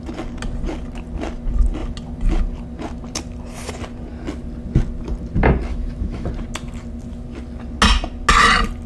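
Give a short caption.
Close-miked eating of nachos with cheese sauce: crunching and chewing tortilla chips, with small clicks and clatter of chips and utensils on the plate.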